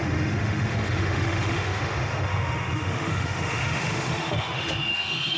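Inside a truck cab: the lorry's diesel engine runs with road noise as it slows in traffic. A high, steady tone joins in for the last second and a half.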